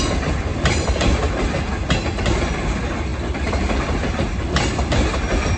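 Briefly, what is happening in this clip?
A train of green passenger coaches rolling past, its wheels clicking over rail joints and points in an irregular clickety-clack over a steady rumble.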